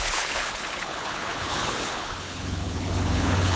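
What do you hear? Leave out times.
Ocean surf washing in.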